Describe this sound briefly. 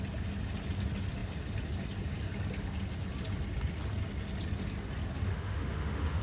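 Steady low outdoor background hum.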